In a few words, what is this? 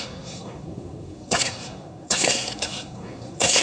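hoe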